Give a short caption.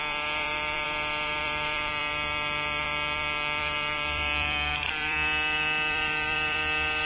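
Lim Hair Devourer cordless hair clipper running with a new blade fitted: a steady motor buzz with many overtones, its pitch shifting slightly a couple of times. The clipper is loud, but that is normal for this model, not a fault.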